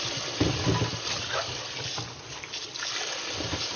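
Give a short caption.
Kitchen tap running steadily into a plastic basin of green plums while hands swish and rub the fruit in the water.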